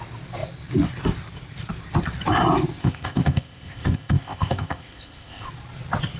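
Computer keyboard typing: faint, irregular keystroke clicks as a short word is typed.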